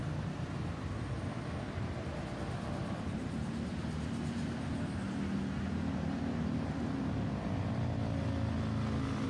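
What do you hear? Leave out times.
Boeing 737-800's CFM56 jet engines heard as a steady low rumble overhead, slowly growing louder.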